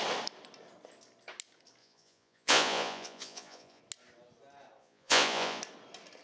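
Three pistol shots about two and a half seconds apart, each with a short ringing echo: a .40-calibre Glock 35 firing 9mm rounds through a 9mm conversion barrel.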